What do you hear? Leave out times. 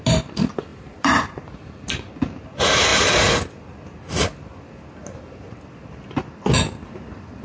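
Close-up eating sounds: a fork clicking and scraping on a ceramic plate, and chewing and mouth sounds of a mouthful of steamed vegetables.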